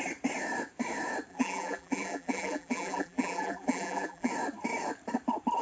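White-breasted waterhen calling: harsh, croaking notes repeated about twice a second, each falling slightly in pitch, coming a little faster near the end.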